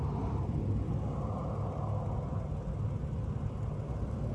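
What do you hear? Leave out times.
A line of cars and pickup trucks driving past, engines and tyres running steadily, with car horns honking.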